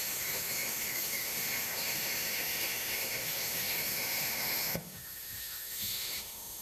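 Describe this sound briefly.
CNC plasma torch cutting steel plate.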